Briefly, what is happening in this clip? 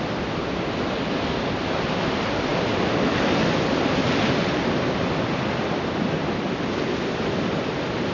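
Ocean surf breaking and washing up a beach.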